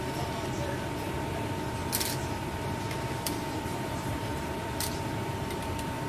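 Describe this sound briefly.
Steady low hum with a thin steady whine over it, and two light clinks of a ladle against metal cookware.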